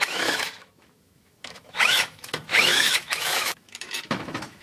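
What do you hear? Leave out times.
Metal hand tools working on a bare 3.5 hp four-stroke engine's casing.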